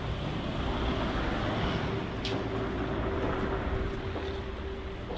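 Steady mechanical rumble with a constant low hum running underneath, and a few faint clicks.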